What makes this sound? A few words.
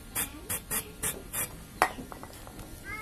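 gas canister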